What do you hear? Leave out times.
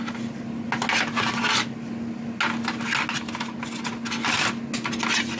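Irregular clicks and light clatter of a metal-cased USB Ethernet adapter and its cable being handled and lifted out of a plastic packaging tray.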